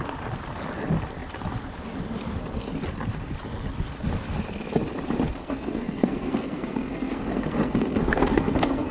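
Mountain bike being ridden on a trail: wind rushing over the microphone, tyres rolling, and short clicks and knocks of the bike rattling over bumps. A steady low hum builds over the second half.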